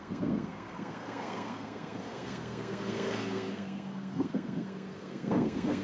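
A motor vehicle engine running, its steady hum strongest in the middle, over street noise.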